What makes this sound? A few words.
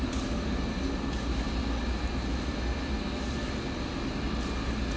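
machinery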